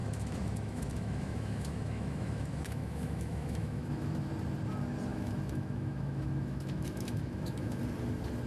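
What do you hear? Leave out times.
Ride noise heard from inside a moving vehicle: a steady low engine and road rumble with a hum that shifts in pitch now and then, and scattered small clicks and rattles.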